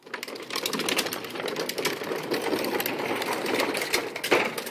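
Hard plastic wheels of a child's ride-on toy truck rolling and rattling over concrete as it is pushed, starting about a third of a second in and stopping just before the end, with a louder knock near the end.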